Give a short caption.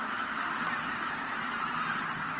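Greater white-fronted geese flying in to their roost: a dense, continuous chorus of honking calls from a large flock.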